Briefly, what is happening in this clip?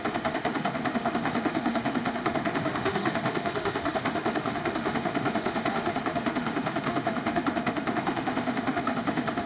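A 6 hp Advance steam traction engine, a scratch-built reproduction, working on a dynamometer. Its exhaust fires fast, even, sharp beats at a steady pace under load.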